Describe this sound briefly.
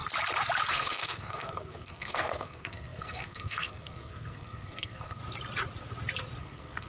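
Muddy water sloshing and pouring as a plastic bucket is scooped through a shallow pool and emptied, in several splashy bursts.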